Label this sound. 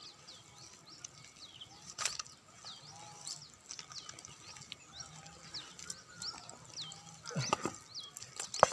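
mud digging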